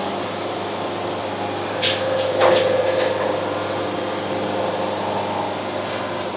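Lumber boards being handled and set down on an air-drying stack: two sharp wooden knocks about two and two and a half seconds in, the second ringing briefly, and another knock near the end. A steady mechanical hum runs underneath and drops lower about six and a half seconds in.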